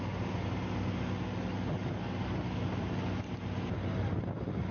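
Boat engine running steadily with a low, even drone, under a loud rushing noise of wind and water.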